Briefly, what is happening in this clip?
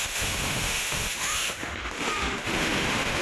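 A barrage of kwitis, small bamboo-stick skyrockets, launching together: a dense hiss and crackle of many rockets going up.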